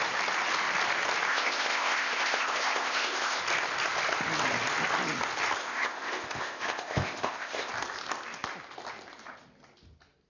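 A large audience applauding steadily, then tapering off and fading out near the end.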